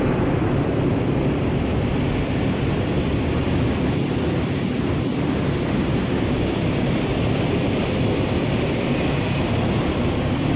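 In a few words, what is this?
bus engine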